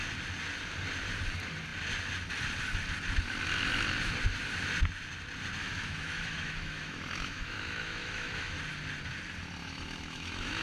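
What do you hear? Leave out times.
Dirt bike engine ridden along a bumpy trail, revving up and down with the throttle.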